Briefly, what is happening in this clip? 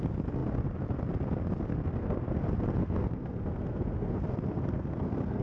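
Steady wind noise buffeting a camera mounted on the outside of a moving car, mixed with the hiss of tyres on a wet road.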